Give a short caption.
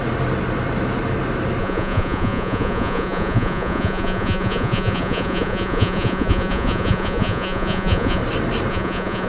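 Charcoal scratching on paper in quick, repeated strokes as a portrait's face is shaded.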